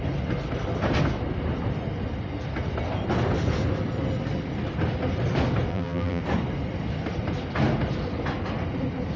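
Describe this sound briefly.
Freight train's wagons rolling past, their wheels clacking over rail joints at uneven intervals over a steady rumble.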